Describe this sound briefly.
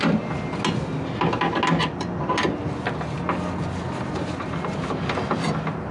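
Hand tool tightening the small Phillips mounting screws of a new voltage regulator on a Ford F100's fender.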